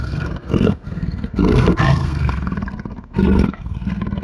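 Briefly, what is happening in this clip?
Leopard roaring.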